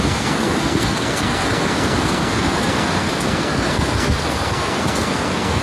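Ocean surf breaking and washing against rocky shoreline, a steady rushing noise, with wind on the microphone.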